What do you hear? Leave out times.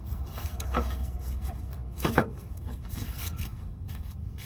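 Scattered clicks and light metal knocks as a new replacement starter motor is worked by hand into its mounting opening, over a steady low rumble.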